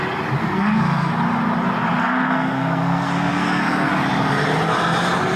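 Dodge Charger police car accelerating along the track, its engine note rising about half a second in and then held steady for a few seconds.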